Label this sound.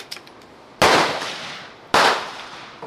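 handgun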